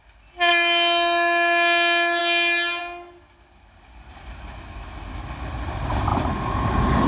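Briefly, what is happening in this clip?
MEMU electric multiple-unit train passing by.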